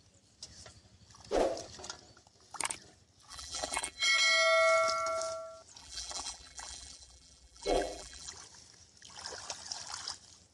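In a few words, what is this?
metal basin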